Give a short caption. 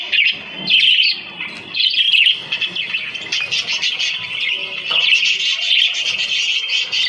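Budgerigars chattering and warbling without a break, a dense stream of high chirps.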